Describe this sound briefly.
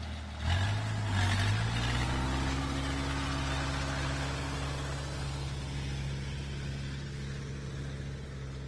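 Engine of a tracked rice carrier running under load.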